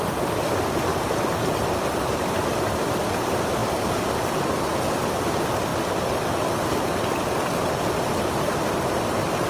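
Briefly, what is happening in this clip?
Creek water tumbling over rocks in a small cascade into a shallow pool: a steady, even rush with no change throughout.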